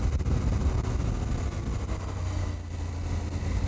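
KTM 790 Adventure's parallel-twin engine running steadily as the motorcycle rides along, its low hum holding an even pitch.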